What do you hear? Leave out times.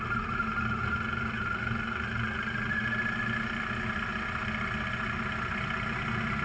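A vehicle's engine running steadily while it drives slowly, its pitch drifting up and down with speed.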